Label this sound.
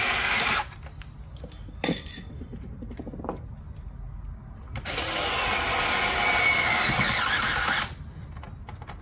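electric screwdriver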